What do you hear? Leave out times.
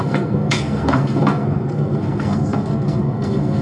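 Wooden spoon stirring wet raw deer meat, sliced onions and tomatoes in a metal karahi, with irregular scrapes and knocks against the pan over a steady low hum.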